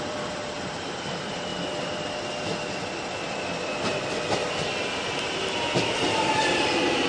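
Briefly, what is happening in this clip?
X'Trapolis electric multiple unit trains.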